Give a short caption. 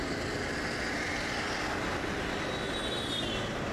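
Motorcycle riding through town traffic.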